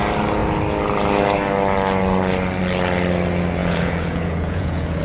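Interstate Cadet light plane flying overhead, its propeller and engine note sliding steadily lower over several seconds.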